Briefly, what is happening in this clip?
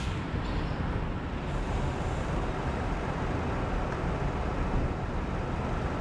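Steady outdoor rumble and hiss, like traffic or idling machinery.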